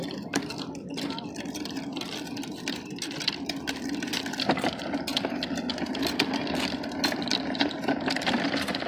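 Hard plastic wheels of a rolling cooler rumbling steadily over a concrete path, with scattered clicks and rattles.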